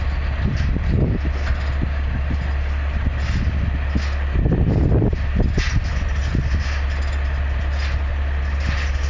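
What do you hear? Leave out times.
Heavy diesel engine idling steadily with a deep hum, while steel tie-down chains clank and rattle now and then as they are unhooked from the hauled mining truck.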